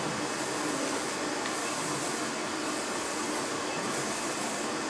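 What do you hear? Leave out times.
UV flatbed printer running as it prints a large plastic sheet.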